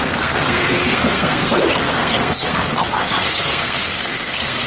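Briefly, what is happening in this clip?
Dakgalbi (spicy stir-fried chicken) sizzling steadily in a large pan, an even rain-like crackle, with a few faint clicks over it.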